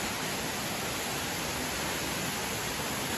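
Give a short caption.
Fast-flowing mountain river rushing through whitewater rapids over rocks, a steady unbroken rush of water.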